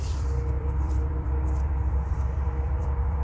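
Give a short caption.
Steady low rumble inside a car cabin, with a few faint clicks and rustles from small items being handled.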